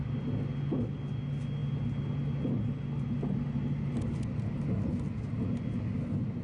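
Running noise of a JR West 683-series limited express train at speed: a steady low rumble and hum, with a faint high whine partway through.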